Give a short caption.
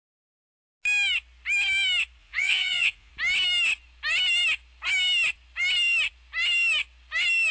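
An animal calling.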